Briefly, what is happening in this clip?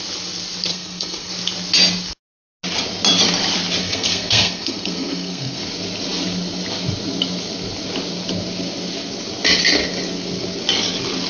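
Pakoras deep-frying in mustard oil in a kadhai, a steady sizzle.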